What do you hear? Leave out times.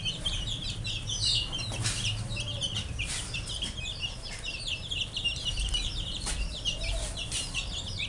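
A flock of young chicks peeping steadily.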